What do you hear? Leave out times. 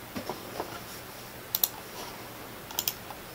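Scattered soft clicks of a computer mouse and keyboard, several in quick pairs, while text is selected, copied and pasted into a spreadsheet.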